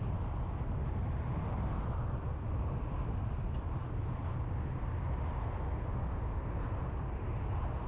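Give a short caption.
Wind rushing over an action camera's microphone on a moving road bike, with the tyres rolling on asphalt: a loud, steady rush that does not let up.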